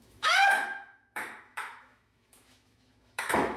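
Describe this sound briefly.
Table-tennis rally.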